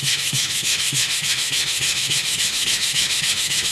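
Sandpaper on a semi-rigid rubber holder scrubbed rapidly back and forth over a rusty steel knife blade, in quick even strokes, grinding off rust.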